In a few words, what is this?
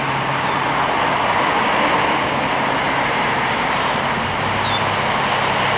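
ambient noise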